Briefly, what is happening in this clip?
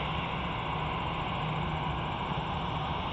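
Twin-engine jetliner's turbofan engines running at taxi power: a steady rumble with a faint high whine, growing slightly louder as the plane taxis closer.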